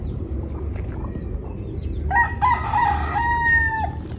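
A native rooster crowing once, a little over two seconds in: a broken, choppy opening, then a long held note that falls away at the end.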